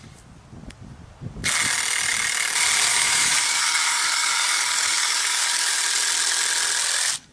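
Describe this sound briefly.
Cordless drill/driver running in bursts, working screws in a board on a block of apple wood: a short run whose whine rises in pitch, a few brief blips.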